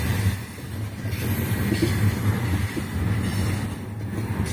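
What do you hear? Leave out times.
A freight train's loaded container flatcars rolling past close by: a continuous noise of wheels running over the rails, steady with brief dips now and then.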